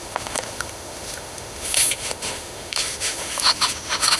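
Handling noise from a hand-held camera: scattered faint clicks and rustles against a quiet background, coming thicker and louder toward the end as the camera swings up.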